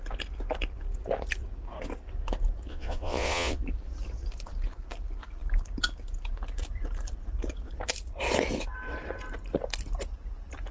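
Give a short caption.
Close-miked eating: chewing and lip smacking with many small wet mouth clicks, and a few longer, louder mouth noises, over a steady low hum.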